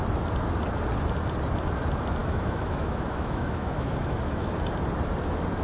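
Steady low rumble of a distant twin-engine Boeing 777-200ER airliner on final approach, even and unchanging, with a few faint short high chirps here and there.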